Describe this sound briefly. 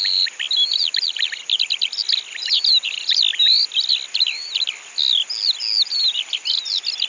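Summer grassland field sound: a steady high insect drone, typical of grasshoppers or bush-crickets stridulating, with songbirds chirping rapidly and continuously over it.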